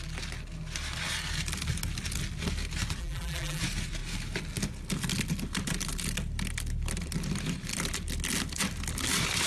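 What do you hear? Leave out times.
Hands crushing and rummaging through dry carved soap chips and flakes: a continuous crackling, crunching rustle with several louder crunches.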